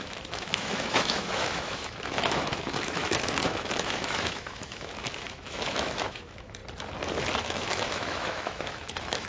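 Plastic potting-mix bag crinkling and rustling as it is shaken out, with loose potting soil pouring into a tub. The sound swells and eases in waves every second or two as the bag is tipped and shaken.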